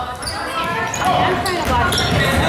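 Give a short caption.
Basketball being dribbled on a hardwood gym floor.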